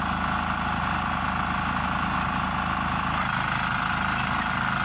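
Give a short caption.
Walk-behind rotary tiller running steadily, its engine working under load as the tines churn the soil.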